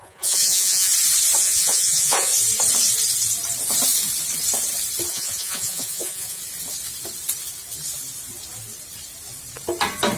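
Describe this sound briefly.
Chopped onion dropped into hot oil in a metal kadai, setting off a loud sizzle that slowly dies down.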